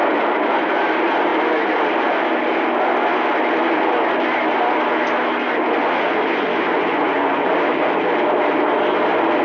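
CB radio receiver putting out a steady, loud rush of static and hiss with no intelligible voice, its squelch open to a noisy channel while the signal meter shows something coming in.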